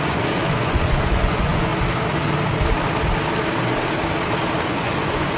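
Steady background noise with a low rumble throughout, with faint light clicks over it.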